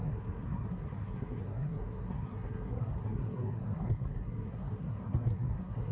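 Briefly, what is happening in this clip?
Car driving on a road: a steady low rumble of engine and tyres.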